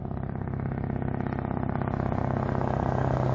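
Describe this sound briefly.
A heavy road vehicle going past.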